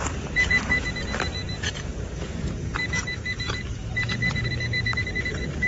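A metal detector's high beeping tone, stuttering on and off and holding steadier near the end, over scattered soft knocks and scrapes of a hand digging tool working into clay soil.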